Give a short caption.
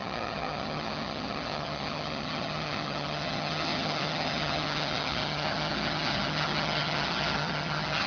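Mitsubishi Montero Sport's engine running as the SUV drives through shallow water, growing gradually louder as it approaches.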